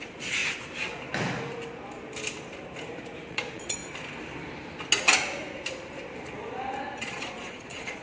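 Scattered metallic clinks, taps and knocks of steel mudguards, nuts and bolts being handled and fitted by hand on a power tiller, with the loudest clank about five seconds in.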